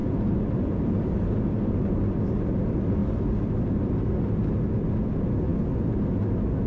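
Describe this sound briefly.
Cabin noise of an Airbus A320 on its landing roll.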